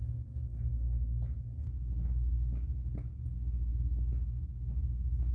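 Mother cat purring with a steady low rumble while her newborn kittens nurse, with many small, soft suckling clicks.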